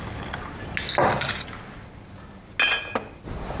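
Whiskey poured from a bottle into a glass tumbler over ice, with glass clinks: a sharp knock about a second in and a ringing clink near three seconds.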